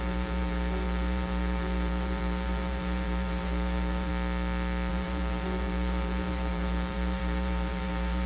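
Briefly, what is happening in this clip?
Loud, steady electrical mains hum and buzz in the sound system, a low drone with a stack of overtones that does not change.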